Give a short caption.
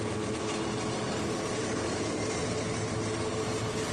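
Sugarcane roller crusher mill running steadily while crushing cane. It makes a loud, constant mechanical noise with a steady hum at several pitches.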